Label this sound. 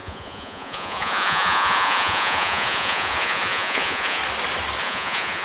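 crowd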